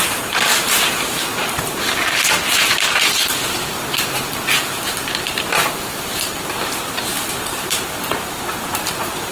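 Newspaper masking and tape being peeled off the edge of a plastic car grille and crumpled by hand: quiet crinkling and scratching, busiest about two and a half seconds in, then a few single ticks.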